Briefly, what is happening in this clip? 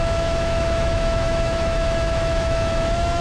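Onboard recording of a small brushless motor and propeller (Emax RS2205) on an FPV flying wing in flight.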